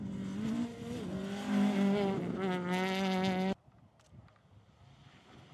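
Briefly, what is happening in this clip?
Two Peugeot 208 rally cars at full throttle on gravel, one after the other: the engine revs high and climbs in pitch over a hiss of gravel under the tyres. Each pass is cut off abruptly.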